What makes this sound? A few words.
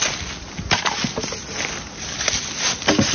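axe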